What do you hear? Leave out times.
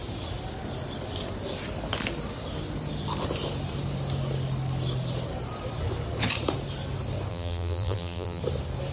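Insects chirping in a steady, high, continuous trill, with a few short sharp clicks.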